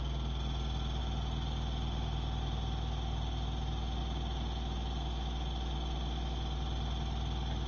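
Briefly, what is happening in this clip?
Hoover DXOAG48AHC-84 front-loading washing machine spinning at high speed.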